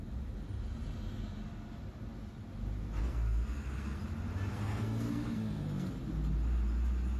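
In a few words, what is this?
background noise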